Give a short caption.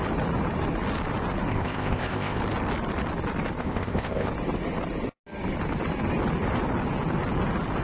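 Wind rushing over the microphone at the window of a fast-running passenger train, mixed with the steady running noise of the coach.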